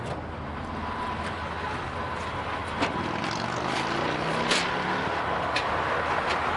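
Car-hauler truck's engine running steadily, its pitch rising a little about two and a half seconds in, with a faint steady whine above it and a few light clicks.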